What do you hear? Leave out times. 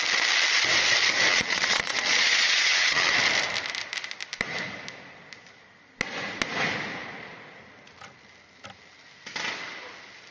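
Aerial fireworks show.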